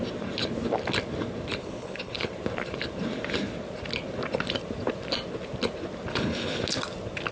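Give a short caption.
Close-miked chewing of a white-glazed, sprinkle-topped yeast donut (Dunkin' Brown Cookie Man donut).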